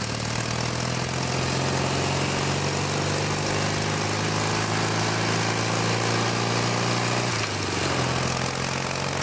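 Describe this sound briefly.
1981 BMW R65's air-cooled flat-twin engine running under way, with a steady wind hiss over the microphone.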